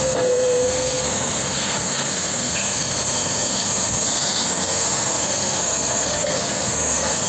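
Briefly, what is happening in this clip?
Caterpillar 324D hydraulic excavator's six-cylinder diesel running steadily through a dig-and-load cycle.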